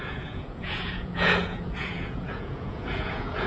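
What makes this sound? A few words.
breathing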